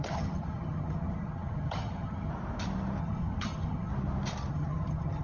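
A few sharp clicks, irregularly spaced about one to two seconds apart, from the Tomb guards' heel-plated shoes striking the stone plaza as they march, over a low steady outdoor hum.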